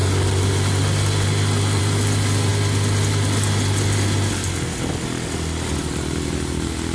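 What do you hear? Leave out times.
Small motorcycle engine running steadily under way, its pitch stepping down and up several times as the speed changes, with road and wind noise.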